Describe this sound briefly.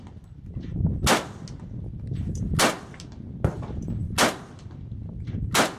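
Romanian WASR-10 rifle, an AK-47 variant in 7.62×39 mm, fired semi-automatically.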